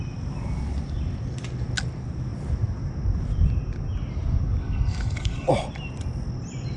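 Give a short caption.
Outdoor ambience: a steady low rumbling noise and a thin, steady high-pitched hum.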